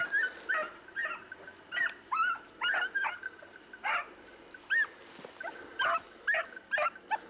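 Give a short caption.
Hunting beagle baying in short, high yelps, one after another with brief pauses. This is typical of a hound giving tongue on a hare's scent while flushing it from cover.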